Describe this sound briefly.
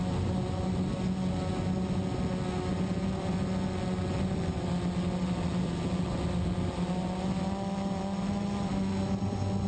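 Blade 350 QX quadcopter's motors and propellers buzzing steadily in flight, heard up close from the airframe; the pitch wavers and shifts several times as the throttle changes while it climbs and manoeuvres.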